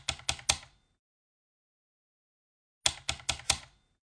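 Two quick runs of four sharp mechanical clacks, about three seconds apart. Within each run the clacks come roughly five a second, each ringing off briefly.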